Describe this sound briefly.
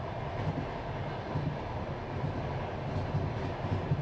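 Passenger train carriage running along the track, heard from inside the last car: a steady rumble of wheels on rails with a constant hum and scattered light clicks.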